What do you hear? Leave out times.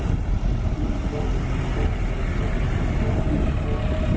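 Diesel engine of a Toyota Dyna dump truck loaded with sand, running steadily as the truck drives slowly over rough dirt.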